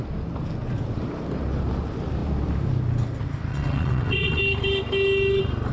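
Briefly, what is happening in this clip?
Motorcycle engine rumble growing louder as it approaches and passes, over the noise of a bicycle rolling on a gravel road.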